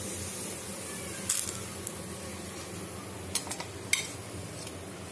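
Steel spatula scraping and clicking against a dosa tawa as a cooked adai dosa is lifted off and moved to a plate: a handful of short sharp clicks over a low steady hiss.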